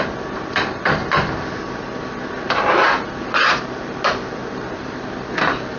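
Shirt fabric rubbing and brushing against the camera's microphone as the camera is bumped: a run of short scuffs, then a few longer rustles midway, and a last scuff near the end.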